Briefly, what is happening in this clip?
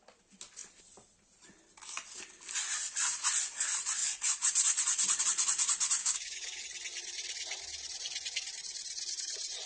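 Sandpaper rubbed by hand on a copper bowl to take off dark oxide.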